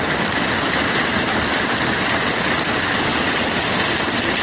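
Torrential downpour of heavy rain falling steadily as a dense, even hiss, with a few sharper drop hits close by.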